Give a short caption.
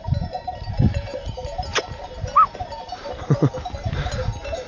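Many small bells hung on a flock of sheep, jingling and clanking steadily as the animals move and graze.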